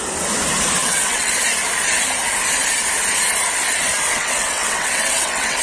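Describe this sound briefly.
A train passing close by on the rail line.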